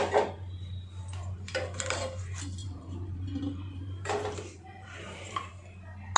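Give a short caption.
Kitchenware clatter as a plastic tea strainer is handled and lifted off a steel bowl: about four short knocks and clinks.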